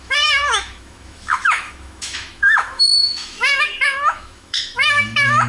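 Rose-ringed parakeet calling: a run of about eight loud cries, some drawn-out with a wavering pitch and some short and sharply falling.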